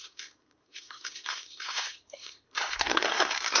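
Plastic bags and paper packaging rustling and crinkling as parts are handled and lifted out of a cardboard box: short scattered rustles at first, then a denser, louder rustle near the end.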